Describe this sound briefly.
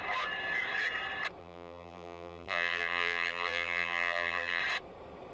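Railroad radio transmissions over a scanner, thin and hissy.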